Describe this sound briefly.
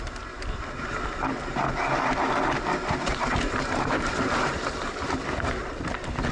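Mondraker Crafty Carbon R e-mountain bike riding down a dirt trail: tyres rolling over dirt and rocks, with the bike rattling and clattering over bumps. Wind rumbles on the microphone throughout.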